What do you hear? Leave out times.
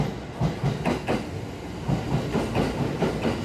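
JR East E231-series electric commuter train passing through the station at speed without stopping.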